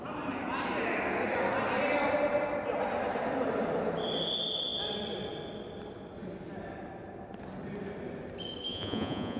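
Futsal match in a large gym hall: players' voices calling out over the ball being played on the hard court. A high, steady tone sounds for about a second about halfway through, and a shorter one near the end.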